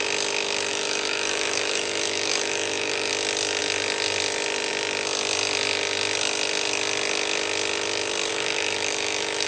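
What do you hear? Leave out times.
Tattoo thermal stencil copier running, its feed motor giving a steady hum with a held tone while the transfer sheet is drawn through the rollers.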